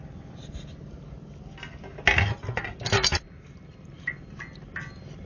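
A kitchen knife and stainless-steel pots clinking and scraping as small fish are scored over a pot of water. There are two loud half-second bursts of noise near the middle, then a few light clicks.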